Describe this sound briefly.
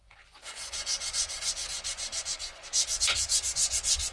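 Hand sanding of a rusty steel sickle blade with sandpaper wrapped around a wooden stick.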